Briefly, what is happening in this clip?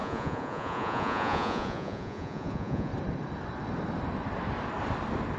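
Highway traffic passing close by.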